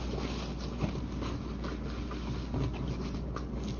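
Person chewing a mouthful of fried fish sandwich: faint soft mouth clicks and smacks over a low steady room hum.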